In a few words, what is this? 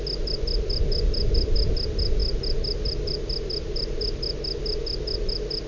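cricket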